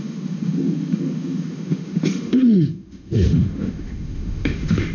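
A person coughing and clearing their throat, two short sounds about halfway through, falling in pitch, over a low background murmur.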